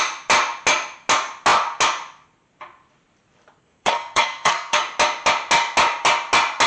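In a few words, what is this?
hammer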